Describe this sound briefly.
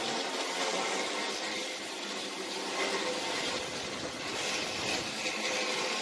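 Continuous workshop noise of a tool or machine running, with a steady low hum underneath.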